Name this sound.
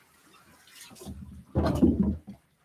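water spray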